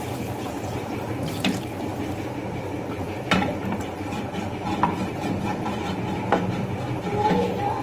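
Water poured from a plastic bottle into an aluminium pressure cooker of fried masala, then stirred in with a wooden-handled spoon that knocks against the pot about four times.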